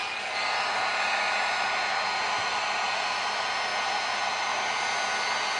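Handheld electric heat gun running steadily, its fan blowing a constant rush of air with a few faint, steady high tones over it.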